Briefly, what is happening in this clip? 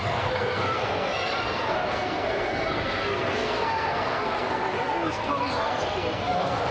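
Basketball dribbled on a hardwood gym floor during game play, under a steady din of many overlapping voices shouting and talking, echoing in the large gym.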